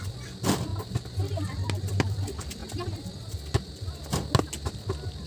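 A basketball bouncing on a hard outdoor court: a few irregular thuds, two in quick succession about four and a half seconds in, over a steady low rumble, with faint voices and bird calls in the background.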